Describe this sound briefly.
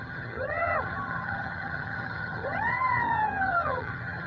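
High voices squealing and whooping in rising-and-falling glides.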